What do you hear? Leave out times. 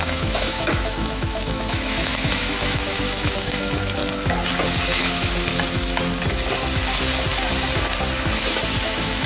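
Stir-fry sizzling steadily in a hot non-stick frying pan, with a wooden spatula scraping and knocking against the pan as the food is tossed.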